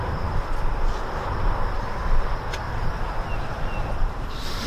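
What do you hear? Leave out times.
Wind noise on the microphone, rising and falling unevenly.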